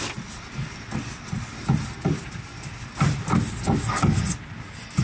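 Air dryer cartridge of a Mercedes-Benz Actros truck being twisted off its housing by hand: irregular rubbing and scraping of the metal canister, with clusters of knocks about three seconds in and again near the end.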